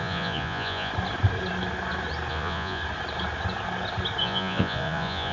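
Water buffalo calf grazing, a few sharp snaps as it tears grass, with small birds chirping over a low steady hum.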